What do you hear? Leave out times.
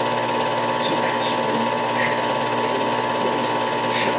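Film projector running: a steady, even mechanical clatter of the film transport with a constant whine.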